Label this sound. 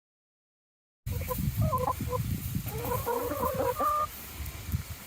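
chicken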